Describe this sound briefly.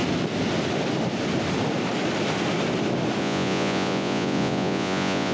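Storm surf on the Baltic Sea: waves break and wash up the sand in a continuous rush, with wind buffeting the microphone.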